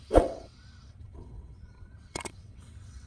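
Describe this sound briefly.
A wild boar piglet squealing and screaming in harsh bursts as a Komodo dragon bites it.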